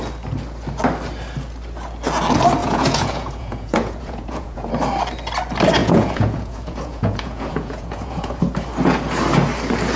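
Rubber floor mat of a Club Car Precedent golf cart being peeled up and dragged out of the floorboard. Irregular scraping and rustling, with a few sharp knocks.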